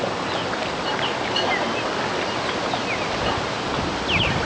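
Small birds chirping in short, falling notes, scattered through and loudest as a quick pair about four seconds in, over a steady outdoor background hiss.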